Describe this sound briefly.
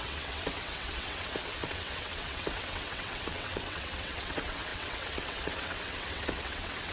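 Heavy rain falling steadily: a dense, even hiss with many separate drop taps close by and a low rumble underneath.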